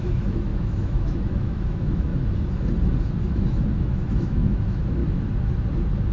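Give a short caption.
Lastochka electric train running at speed, heard from inside the carriage: a steady low rumble of the wheels on the track.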